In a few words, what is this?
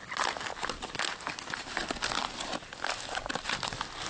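food pouch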